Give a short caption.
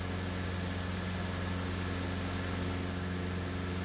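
Cessna 150's Continental O-200 four-cylinder piston engine and propeller running steadily at an unchanging pitch, heard from inside the small cockpit.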